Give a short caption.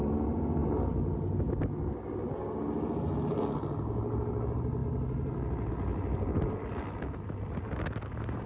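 Road and engine noise from a car driving on a street.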